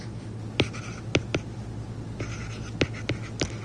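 Stylus writing on a tablet screen: short scratchy strokes with about six sharp taps of the pen tip.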